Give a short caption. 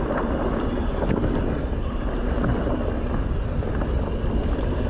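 Mountain bike riding down a dry dirt singletrack: wind rushing over the camera's microphone, with the tyres running over dirt and the bike rattling over small bumps in steady scattered knocks.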